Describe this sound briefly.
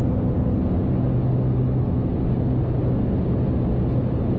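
Cessna 208 Grand Caravan's single PT6A turboprop engine and propeller at takeoff power, heard inside the cockpit during the takeoff and climb-out: a loud, steady drone with a low, even propeller hum.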